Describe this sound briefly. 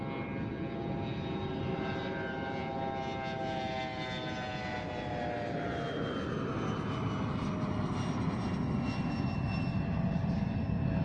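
Bombardier Challenger CL60 business jet's twin rear-mounted turbofans at takeoff power through the takeoff roll and climb-out.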